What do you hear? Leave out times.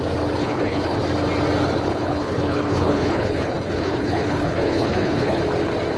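Airboat engine driving its large caged air propeller at speed, a loud steady drone.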